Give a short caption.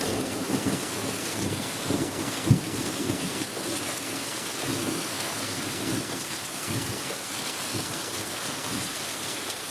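Heavy rain pouring steadily, with water streaming off the edge of a corrugated roof.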